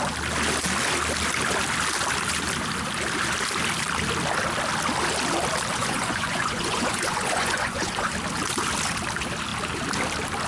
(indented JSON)
{
  "title": "Detroit, MI, USA - Soothing Waves on Belle Isle Beach",
  "date": "2013-04-19 10:30:00",
  "description": "This clip is a straight-through take of soothing waves washing ashore at Detroit's Belle Isle park. This approach is designed to present the field recording in its original, sparkling audiophile quality. I am lucky enough to currently have access to the amazing CROWN SASS stereo mic, which captures great audio motion as your subject (here its waves and light boating ambiance)moves from one channel to the other. This recording was made on the far tip of Belle Isle that points out towards Lake St. Clair, with the Crown MIC secured just 1-2 feet away from the water's edge. Wind screen and low cut were utilized to reduce wind noise. Was an ideal recording day, good warm weather with relatively little wind or airplane interference.",
  "latitude": "42.35",
  "longitude": "-82.95",
  "altitude": "180",
  "timezone": "America/Detroit"
}